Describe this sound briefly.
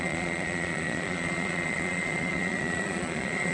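SPJM 120/80 double-layer PP/PS sheet extrusion line running: a steady drone of motors and drives with a constant high-pitched whine over it.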